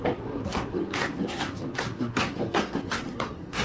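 Chef's knife slicing red kapya peppers into strips on a wooden cutting board: faint, crisp cuts, about three a second, each stroke ending on the board.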